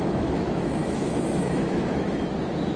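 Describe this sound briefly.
MBTA Red Line subway train pulling into an underground station: a steady rumble of the cars running along the platform.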